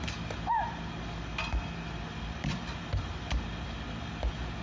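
Sharp slaps of hands striking a tetherball, about eight unevenly spaced hits, with a brief high-pitched yelp about a second in.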